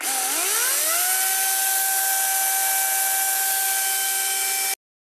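Parkside Performance PPKSA 40-Li A1 cordless brushless chainsaw run with no load: the motor and chain spin up with a rising whine over about a second, hold a steady high whine, then cut off abruptly near the end.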